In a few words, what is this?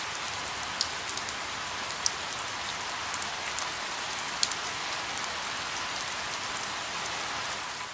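rain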